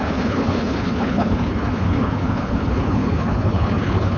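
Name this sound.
aircraft engine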